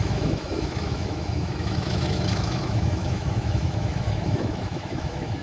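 Diesel locomotives and passenger coaches passing at close range: a steady, heavy rumble of engine and wheels on the rails.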